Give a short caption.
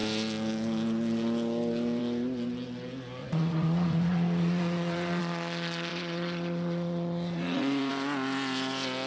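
Race cars' engines at full throttle passing on a circuit, their note climbing and dropping through gear changes, heard as a string of separate clips with abrupt changes between them; the cars in view are Hyundai Genesis Coupe race cars with naturally aspirated 3.8-litre V6 engines.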